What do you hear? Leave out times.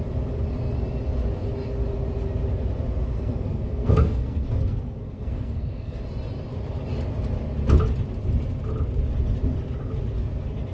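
Inside a moving city bus: steady engine and road rumble.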